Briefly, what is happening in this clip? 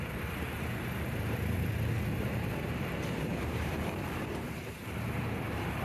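Engine of an off-road side-by-side buggy running under way on a gravel road, heard from on board with steady road noise.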